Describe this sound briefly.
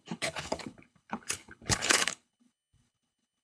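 Crinkling, crackling and tearing of packaging as a sealed booster box of trading card packs is opened and handled.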